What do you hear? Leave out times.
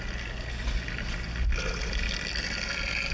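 Water washing and splashing alongside a sportfishing boat, over the steady low hum of the boat's engine.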